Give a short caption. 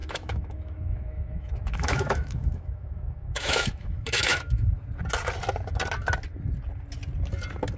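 Rocks and rubble shovelled into a steel wheelbarrow: stones clatter and clink irregularly as they land in the metal tray, and shovel blades scrape through the gravel.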